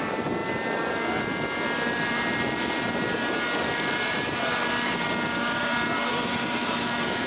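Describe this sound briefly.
Radio-controlled scale Bell helicopter hovering low, its engine and rotors running with a steady high-pitched drone.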